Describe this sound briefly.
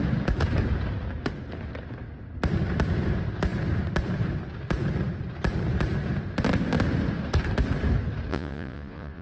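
Daytime fireworks display: aerial smoke shells bursting overhead with sharp bangs and rolling echoes.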